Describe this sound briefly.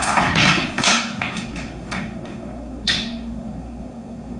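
A Bengal kitten gives a short meow that falls in pitch.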